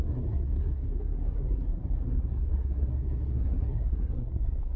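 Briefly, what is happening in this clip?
Cabin sound of a 2005 Saturn Ion's 2.2-litre four-cylinder and five-speed manual on the move: a loud, steady low rumble of engine and road with a heavy vibration shaking the car.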